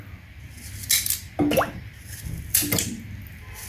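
Carrot being cut into chunks with a knife and the pieces dropped into a Thermomix's stainless steel bowl: a few short sharp knocks of carrot on metal.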